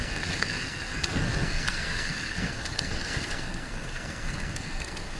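Wind rumbling on the microphone over a steady hiss of surf, with a few faint clicks as pliers work a hook out of a skate's mouth.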